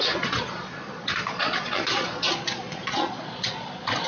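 Computer keyboard being typed on: an irregular run of about a dozen sharp key clicks starting about a second in.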